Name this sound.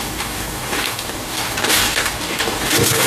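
handling noise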